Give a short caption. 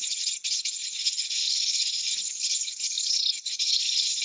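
Dense, steady high-pitched insect buzz of a forest chorus, with short high calls repeating irregularly over it.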